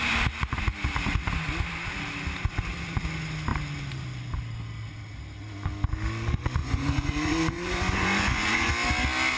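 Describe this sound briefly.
Onboard sound of a racing sidecar outfit's engine at speed, its pitch falling as it backs off into bends and climbing again as it accelerates out.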